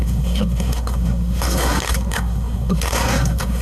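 Paper and cardstock being handled and pressed down onto a card base: soft rustles and a few light taps.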